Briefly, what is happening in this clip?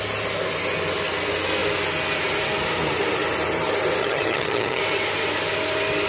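Kirby upright vacuum cleaner, converted to bagless, running steadily on a rug with a high whine over its motor noise.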